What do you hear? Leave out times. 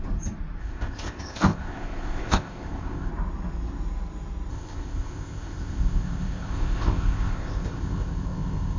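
Tram running on its rails: a steady low rumble from the wheels and running gear, with the motor whine sliding up and down in pitch as the tram speeds up and slows.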